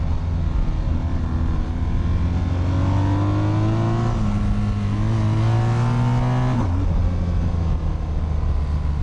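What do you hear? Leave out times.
BMW GS adventure motorcycle engine pulling through the gears on a winding road. Its pitch rises under throttle and drops back at each shift or roll-off, several times, over a steady low drone.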